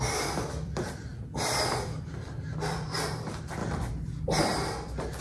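A man breathing hard from exertion while doing kickboxing strikes and burpees: sharp, hissing exhales every second or two.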